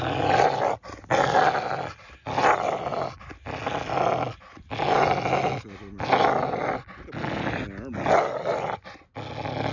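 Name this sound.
dog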